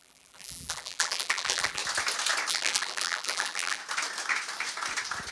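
Audience applauding, a dense patter of many hands that starts about half a second in and carries on steadily.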